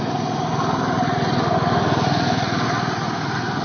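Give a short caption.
A motor vehicle passing.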